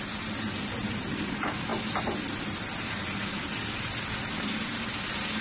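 Mustard sauce sizzling steadily in a nonstick pan on lowered heat while hilsa steaks are stirred and turned with a silicone spatula, with a few faint spatula taps about one and a half seconds in.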